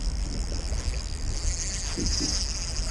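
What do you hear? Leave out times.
Water lapping and slapping against the hull of a small boat, with wind buffeting the microphone in irregular low rumbles and a steady high hiss throughout.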